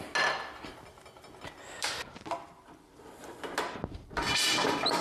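Bench-mounted hand-lever metal shear cutting a piece of sheet metal, the loudest sound, a short noisy cut a little under four and a half seconds in. Before it, a few sharp knocks and clinks of metal being handled.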